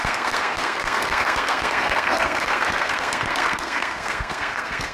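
Audience applauding: many people clapping together, easing off a little near the end.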